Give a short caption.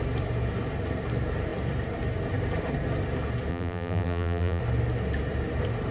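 Curry simmering in a frying pan on a gas stove.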